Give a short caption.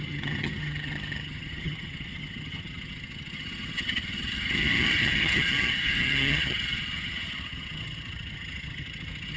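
Dirt bike engine running along a rough trail.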